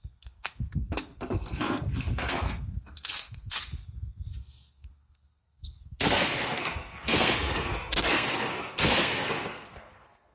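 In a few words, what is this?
shotgun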